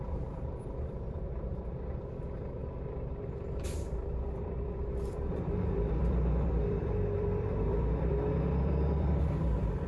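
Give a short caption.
Cabin noise of a Solaris Urbino 18 articulated city bus under way.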